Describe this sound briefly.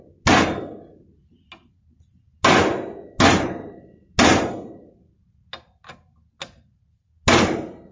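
Hammer blows driving a new wheel bearing into its housing: eight sharp metallic strikes in uneven groups of two or three, each ringing briefly, with a few faint taps between.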